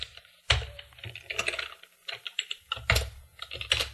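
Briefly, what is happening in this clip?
Computer keyboard typing: quiet, irregular keystrokes with short pauses between runs of keys.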